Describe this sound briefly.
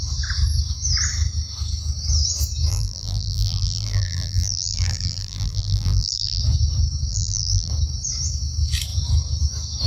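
Steady high-pitched insect chorus of crickets or cicadas in the forest, with short bird chirps scattered through it, over a constant low rumble.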